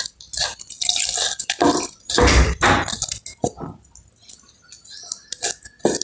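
A hand squishing and kneading wet gram-flour batter in a stainless steel bowl: irregular wet squelching strokes, busiest in the first four seconds, with a couple more near the end.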